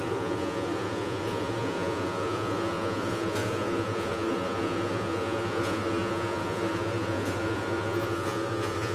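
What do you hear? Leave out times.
Steady mechanical hum of refrigeration fans and compressors in a supermarket's walk-in cold room, holding several constant tones, with a few faint ticks of handling noise.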